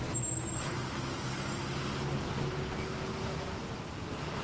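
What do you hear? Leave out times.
Steady engine hum and road noise heard from inside a moving bus in city traffic, with people's voices in the background.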